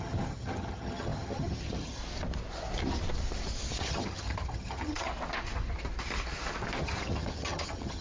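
Papers rustling and shuffling with small scattered clicks and knocks on a meeting table, over a steady low room hum; one sharper knock about five seconds in.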